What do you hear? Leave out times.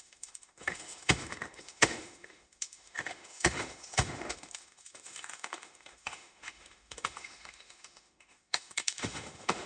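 Ice tools and crampons striking and scraping into hard ice.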